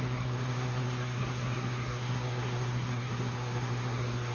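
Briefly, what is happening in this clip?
Twin Otter DHC-6-300 cabin drone from its two turboprop engines and propellers in cruise, a steady low hum over rushing noise.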